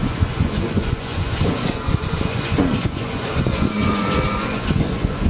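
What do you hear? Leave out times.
Lufkin pump jack running, a steady mechanical hum from its drive with faint drifting tones, under heavy wind buffeting on the microphone.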